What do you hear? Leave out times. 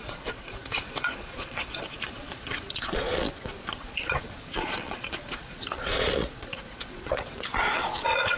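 Close-miked chewing and wet mouth clicks of someone eating.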